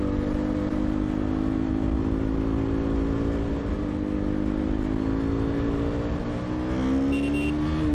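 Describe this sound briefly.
KTM RC 200's single-cylinder engine pulling the motorcycle along at a fairly steady note.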